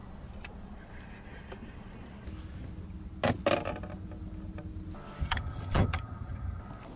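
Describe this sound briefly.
A few sharp knocks and clicks of fishing gear being handled on a boat deck.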